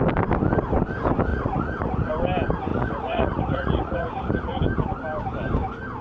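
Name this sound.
siren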